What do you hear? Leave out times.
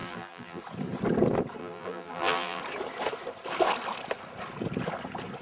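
Sea water sloshing and slapping against a small boat's hull, with wind on the microphone and scattered knocks, over a faint steady hum.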